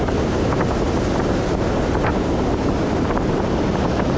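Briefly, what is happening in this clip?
Steady wind rushing over the microphone of a speedboat under way at speed, with the outboard motor and the hull running on the water beneath it.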